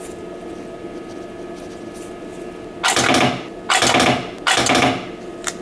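Homemade battery spot welder firing four times, each weld a short burst of about half a second, as its probes weld thin nickel strip onto lithium-ion cells to join them into a pack.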